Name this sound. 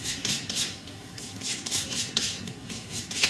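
painting knife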